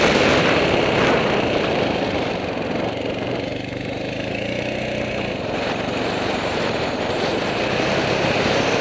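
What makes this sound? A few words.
motorcycle engine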